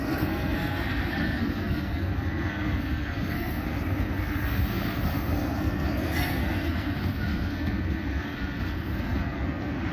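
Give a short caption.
Double-stack intermodal container well cars of a freight train rolling past, a steady noise of steel wheels running on the rails.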